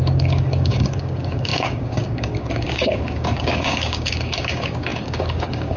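Crinkly booster-pack wrapper of a Pokémon card pack being handled and torn open, a run of scattered crackles and ticks.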